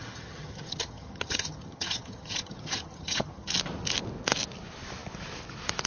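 Water poured from a plastic bottle into a metal camp pot, coming out in short splashing spurts about two or three times a second, with a few small crackles from the campfire.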